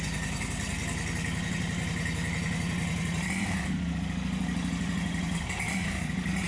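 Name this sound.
motorcycle engine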